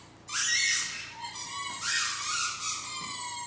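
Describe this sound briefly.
Ten-month-old Great Dane howling at a favourite toy.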